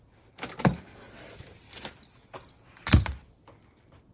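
Two soft knocks about two seconds apart, with a few fainter clicks between them: hand tools and parts being handled on the car body.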